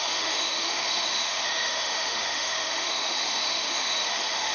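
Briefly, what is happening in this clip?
Handheld electric belt sander running at full speed with a steady whine while a rubber cleaning stick is held against the moving belt to clear out clogged sanding dust.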